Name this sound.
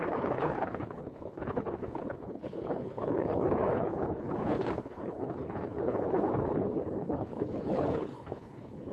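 wind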